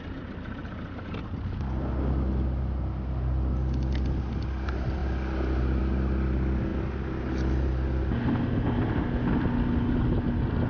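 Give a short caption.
Inflatable boat's motor running steadily under way, with wind on the microphone.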